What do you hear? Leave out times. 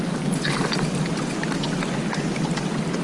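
Footsteps over rock and loose stones: shoes scuffing and crunching, faint.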